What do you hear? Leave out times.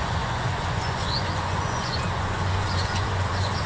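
Bernese mountain dog chewing a pig's ear, with irregular faint crunches and clicks from its jaws, over a steady low rumble.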